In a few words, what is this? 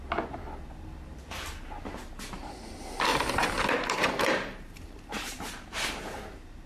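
plastic packaging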